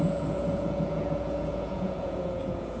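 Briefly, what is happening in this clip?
Diesel locomotive's engine running with a steady humming note as it approaches, growing steadily louder.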